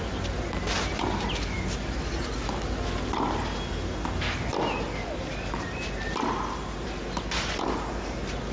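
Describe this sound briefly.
Tennis ball hit back and forth in a long baseline rally on clay.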